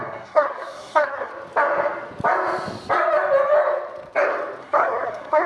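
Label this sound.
dog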